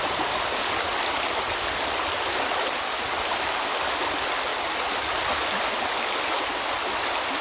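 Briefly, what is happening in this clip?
Shallow river running over stones: a steady rushing of water.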